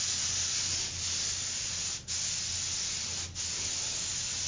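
Compressed-air spray gun spraying two-part automotive gloss: a steady hiss of air and atomised coating, broken by two short pauses, about two seconds in and again about three and a half seconds in.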